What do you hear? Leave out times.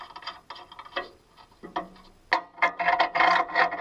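Cordless drill boring a hole through a steel-tube table leg.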